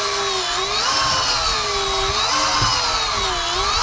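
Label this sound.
electric reel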